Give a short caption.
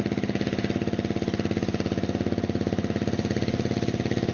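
16-horsepower engine of a 1972 Sears Suburban SS15 garden tractor running steadily at a low speed of about 1000 rpm while it hauls a 920 lb water-filled steel lawn roller up a steep slope.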